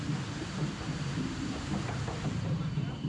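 A round river-rapids ride raft being carried up the slatted conveyor lift, making a steady, loud, low mechanical rumble and rattle.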